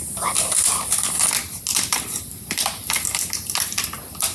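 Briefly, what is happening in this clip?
Scattered light clicks and crinkling rustle, irregular and close, over a faint steady low hum.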